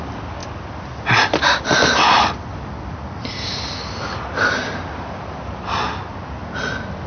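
A woman's sharp gasps and heavy breathing: a loud cluster of breaths about one and a half seconds in, then a few softer breaths. A low, steady rumble sits underneath.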